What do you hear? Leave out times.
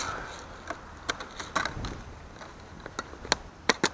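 Irregular clicks and light scrapes of a plastic 6x6 RC truck handled in the hands, its wheels and axles turned and worked while tangled fishing line is picked off them.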